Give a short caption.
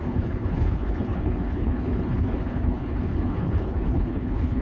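Range Rover Vogue (L322) cruising at steady highway speed, heard from inside the cabin: an even engine hum under a constant rumble of tyre and road noise, with no revving.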